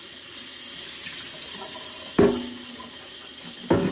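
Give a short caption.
Tap water running into a kitchen sink as a slow cooker's removable stoneware pot is rinsed out.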